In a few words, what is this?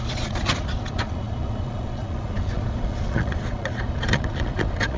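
plastic bag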